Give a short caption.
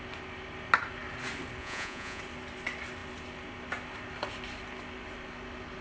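Metal spoon scraping and tapping against a plastic bowl and small plastic cups while scooping thick ice cream mixture.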